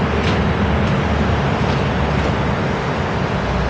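Electric articulated tram close by, a steady low rumble and hum, with faint high ticks over it.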